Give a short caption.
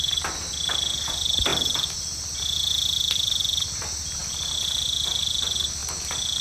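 Amazon rainforest insect chorus.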